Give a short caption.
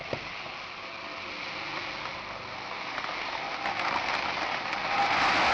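Drum nut roaster running with a steady machine hum, broken by a few sharp metal knocks as its discharge lever is worked.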